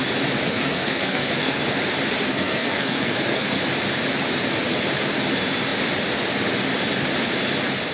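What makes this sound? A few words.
stream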